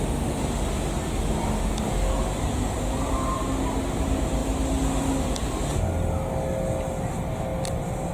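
Distant engine drone, low and steady with faint shifting tones, growing louder near the end.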